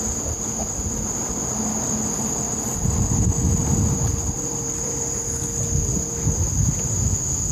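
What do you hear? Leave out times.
A chorus of insects trilling in one steady, high, unbroken buzz. A faint low hum comes and goes.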